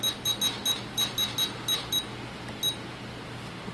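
Futaba 14SG radio transmitter beeping as its rotary dial is turned: about a dozen short, high beeps, several in quick succession over the first two seconds, then one more near the end. Each beep is a step of the second flap's trim value toward +100.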